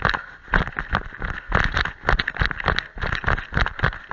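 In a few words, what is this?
footsteps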